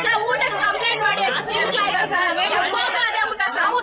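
A group of young women talking over one another in loud, overlapping chatter.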